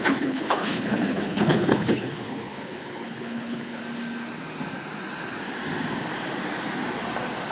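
Refuse-collection lorry running, with a few sharp clattering knocks in the first two seconds and a short steady hum about three seconds in.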